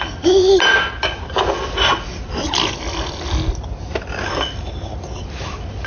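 Stainless steel measuring cups clinking, knocking and scraping on a hard floor as a baby handles and drags them. About a second in there is one loud ringing metallic clink, followed by smaller knocks and scrapes. A short baby vocal sound comes at the start.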